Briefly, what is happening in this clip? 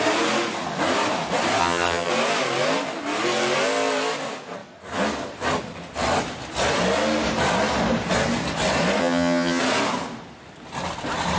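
Rock bouncer buggy's engine revving hard in repeated bursts while climbing rock ledges, the pitch swinging up and down.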